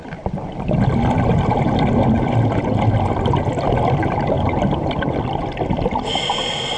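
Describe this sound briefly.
A scuba diver breathing through a regulator underwater: three short hissing inhalations through the demand valve, each with a faint whistle, and long bubbling rumbles of exhaled air, with quieter pauses between breaths.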